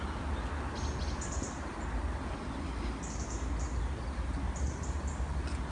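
Small birds chirping faintly: several short, high chirps a second or so apart, heard over a low steady rumble.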